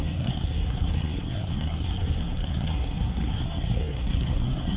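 Semi-truck's diesel running with a steady low rumble, heard from inside the cab.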